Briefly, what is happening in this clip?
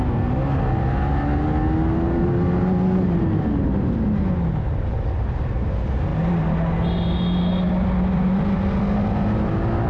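Yamaha R15M's single-cylinder engine running under way, its pitch rising and falling several times as it accelerates and rolls off.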